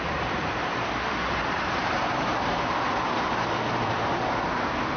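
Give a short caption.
A vehicle passing by.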